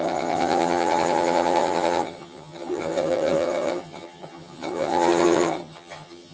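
Electric sewing machine stitching in three bursts, its motor whine rising in pitch as each starts: a run of about two seconds, then two shorter runs of about a second each.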